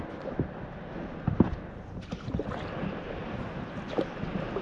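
Small boat being rowed across calm water: water swishing and trickling around the oars and hull, with a few short knocks and splashes, the loudest about one and a half seconds in.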